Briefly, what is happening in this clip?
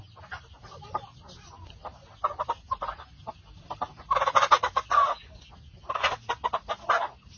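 Chicken squawking and clucking in loud, harsh bursts.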